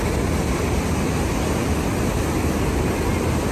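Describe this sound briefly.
Water from the dam outflow rushing and churning over the spillway, a steady, unbroken rush of noise.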